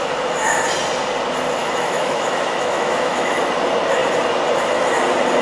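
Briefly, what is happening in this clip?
Passenger train running into the station.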